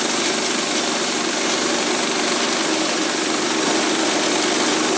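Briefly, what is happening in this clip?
Gasoline engine of a Harbor Freight portable bandsaw sawmill running steadily at speed while its band blade cuts along a log as the saw head is pushed through by hand.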